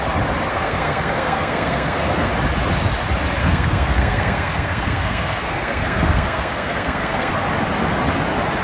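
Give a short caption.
Steady rushing noise of a large bunch of road cyclists riding past, their tyres on tarmac, mixed with wind on the microphone.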